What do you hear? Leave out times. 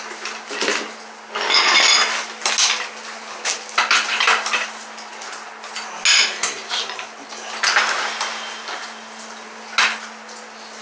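Irregular metallic clicks, taps and short scrapes of a screwdriver and wires being worked in a metal electrical box overhead.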